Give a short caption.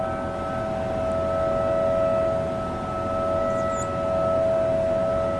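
Distant siren sounding a steady, unbroken tone.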